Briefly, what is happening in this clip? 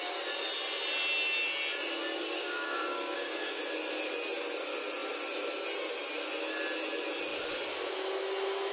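Homemade table saw running steadily, its circular blade cutting through plywood.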